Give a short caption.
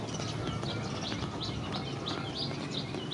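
Small birds chirping, a rapid string of short high chirps, over a steady background hiss of rain.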